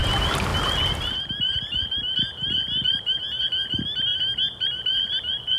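Night chorus of northern spring peepers: many high, short upswept peeps, overlapping in a dense, continuous stream.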